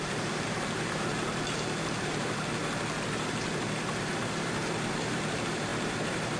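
Steady hiss of a small HHO (oxyhydrogen) torch flame burning, with a low steady hum underneath.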